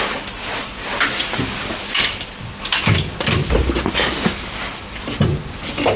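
Sparse metallic clicks and small knocks from a metal lathe's tailstock being tightened by hand. The sharpest click comes about two seconds in, with a dull knock a little later; the lathe itself is not running.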